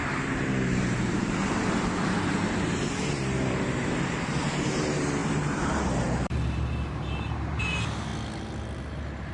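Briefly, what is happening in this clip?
Road traffic passing close by on a main road: trucks, motorcycles and cars going by one after another, their engine notes rising and falling as each one passes.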